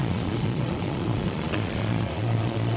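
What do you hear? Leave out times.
A steady low machine hum with faint background noise.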